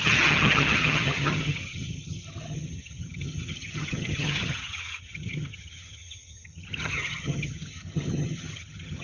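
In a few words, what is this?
water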